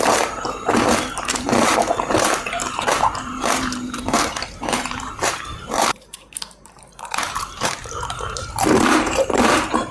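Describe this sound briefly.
Close-miked crunching and chewing of candied strawberry tanghulu: the hard sugar shell cracks between the teeth amid wet chewing.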